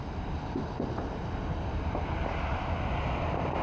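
Distant aerial fireworks going off: a scattering of short pops and bangs, the loudest about a second in, over a steady rush of wind on the microphone that grows a little louder near the end.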